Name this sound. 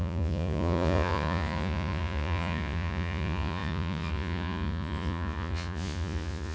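diesel engine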